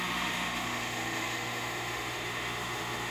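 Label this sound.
espresso machine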